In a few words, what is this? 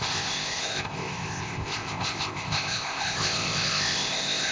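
race car engine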